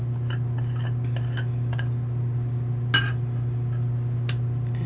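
Small plastic loose-setting-powder jar (Kristofer Buckle Casting Call) being handled and its screw lid twisted off: scattered light clicks and taps, with one sharper clink about three seconds in. A steady low hum sits underneath.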